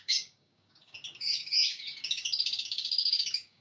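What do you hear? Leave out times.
Lovebirds calling.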